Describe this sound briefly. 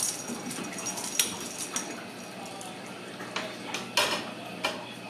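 Ragdoll kittens scampering and wrestling on a bare hardwood floor: claws and paws skittering and tapping in quick, irregular clicks.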